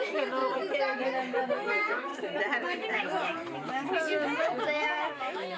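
Several women talking over one another: lively overlapping chatter.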